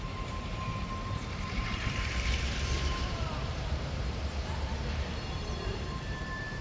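Low, steady rumble of distant CN GP9RM diesel locomotives approaching from far down the track. A thin steady whine runs through it, breaking off for a moment just after the middle, and a hiss swells and fades about one and a half to three and a half seconds in.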